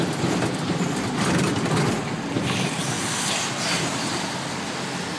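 Cab noise of a 1991 UD 1200 truck under way on a wet road: the four-cylinder engine running and the tyres on the road, with a couple of louder jolts about a second in, then steady running.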